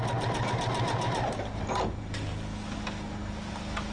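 Juki HZL-NX7 sewing machine stitching through a stack of curtain fabric and heading tape about 5 mm thick without strain, in an even beat of about seven stitches a second. The stitching stops about one and a half seconds in, followed by a sharp click.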